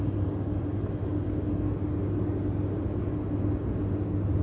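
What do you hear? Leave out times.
Steady low machine hum with a constant droning tone.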